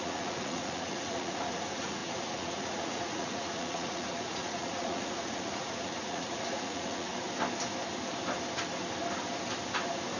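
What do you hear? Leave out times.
LG 6 Motion direct-drive front-loading washer (FH4U2VCN) in its first rinse, the drum turning wet laundry in rinse water with a steady hum.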